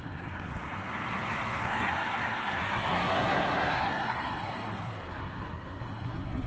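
Beechcraft King Air 350's twin turboprop engines at power as the aircraft passes at speed along the runway. The noise swells to a peak about two and a half to three and a half seconds in, then fades away.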